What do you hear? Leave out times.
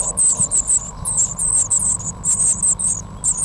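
Blue tit nestlings begging for food.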